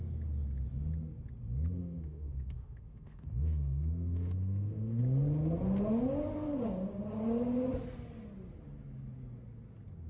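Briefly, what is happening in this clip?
Nissan GT-R R35's twin-turbo V6 engine and exhaust revving, first heard from inside the cabin: a few quick blips.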